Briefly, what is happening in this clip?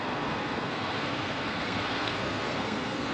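Motorcycle on the move in traffic: wind rushing over the on-board microphone with the engine running underneath.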